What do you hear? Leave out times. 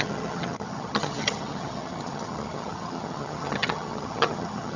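Plastic air-intake duct and airbox being worked loose by hand under the hood.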